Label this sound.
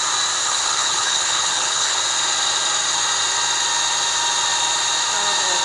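cordless drill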